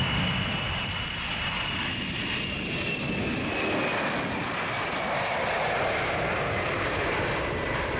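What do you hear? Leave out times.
Ilyushin Il-76-90VD's four PS-90A turbofan engines at takeoff power as the freighter lifts off and climbs away.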